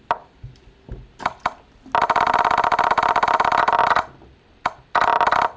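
Rapid strings of chess piece-move clicks from the chess.com board as the game's moves are stepped back through quickly. A few single clicks come first, then a dense run of about two seconds, then a shorter burst near the end.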